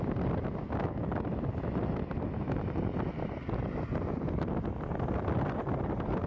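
Gusty wind buffeting the microphone, a loud, unsteady rumble.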